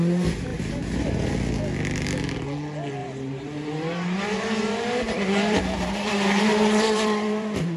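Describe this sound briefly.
Rally car engine revving hard through a hairpin, its pitch rising and falling with throttle and gear changes.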